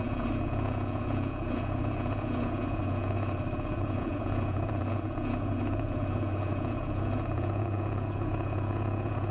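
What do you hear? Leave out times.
Tractor engine running steadily while pulling a ten-wheel hay rake.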